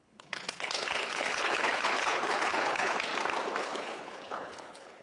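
Audience applauding. The clapping starts about half a second in, builds quickly, then fades away over the last couple of seconds.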